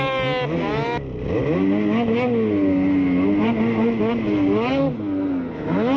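Snowmobile engine revving as it is ridden, rising and falling with the throttle. The revs climb sharply at the start and drop off abruptly about a second in. They then pick up again and waver, with another quick rev near the end.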